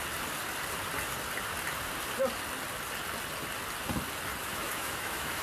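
Steady rain, an even hiss, with one short sharp sound about two seconds in.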